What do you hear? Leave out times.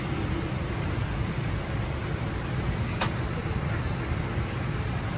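Steady background noise inside a parked Boeing 787-9's cabin.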